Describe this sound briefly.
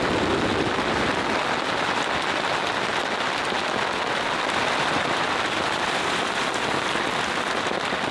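Steady rain pattering on a tarp overhead, with scattered drops and a few light clicks.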